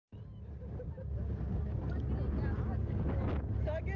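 Motorboat running at speed, with wind buffeting the microphone over a steady low rumble; the sound drops out for a moment just after the start.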